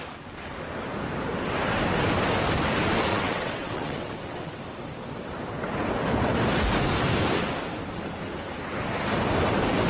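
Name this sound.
ocean waves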